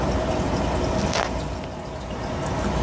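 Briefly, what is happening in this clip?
Aquarium water trickling and bubbling steadily, as from the tank's filter.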